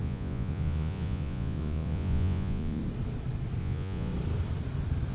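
Steady low rumble of street traffic, motor vehicles running and passing.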